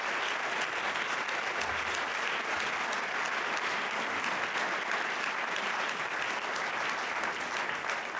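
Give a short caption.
A large audience applauding steadily and at length.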